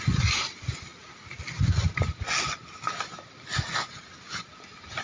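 Footsteps pushing through grass and leafy undergrowth: irregular crunches and swishes of stems and leaves, with one sharp snap about three seconds in.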